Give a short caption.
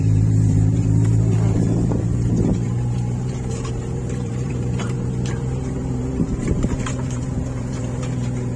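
A side-by-side utility vehicle's engine running at low speed.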